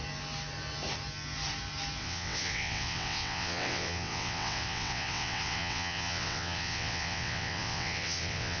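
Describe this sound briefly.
Cordless electric hair clipper buzzing steadily as it cuts short hair on the back and side of the head.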